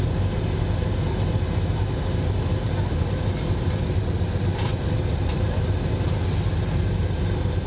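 Semi-truck's diesel engine idling, heard from inside the cab as a steady low rumble with a faint high whine over it, and a couple of faint clicks about four and a half and six and a half seconds in.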